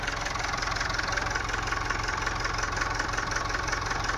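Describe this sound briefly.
Massey Ferguson 265 tractor's three-cylinder Perkins diesel engine idling steadily while it warms up after a cold start in freezing weather.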